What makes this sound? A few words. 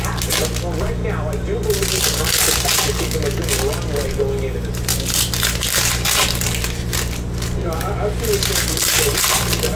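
card pack wrapper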